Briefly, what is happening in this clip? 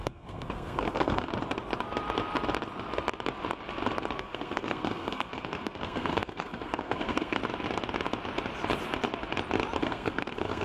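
Fireworks display: a continuous barrage of bursts and crackling, with crowd voices underneath.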